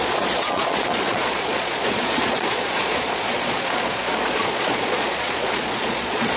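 Rustling of a nylon snowboard glove and jacket as the glove is pulled onto a hand, with a few sharp clicks about two seconds apart.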